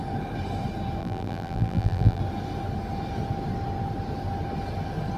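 Steady low rumble with a faint steady hum, and a few soft low knocks about two seconds in.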